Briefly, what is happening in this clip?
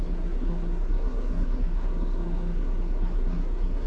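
A bus engine running steadily, heard from the driver's seat as a constant low drone.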